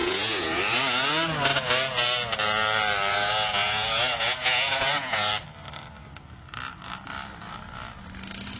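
Two-stroke Yamaha DT dirt bike engine revving up and down close by, its pitch rising and falling repeatedly. About five and a half seconds in it changes abruptly to a quieter, more distant engine running at a steadier note.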